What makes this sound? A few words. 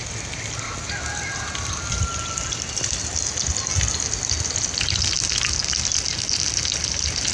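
frying food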